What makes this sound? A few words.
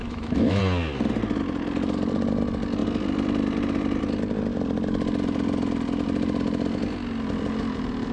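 motorcycle engine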